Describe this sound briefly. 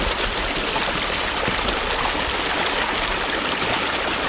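Shallow river water rushing steadily over rocks in small rapids, close to the microphone.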